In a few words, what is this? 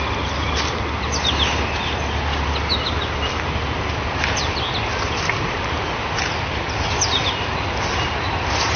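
birds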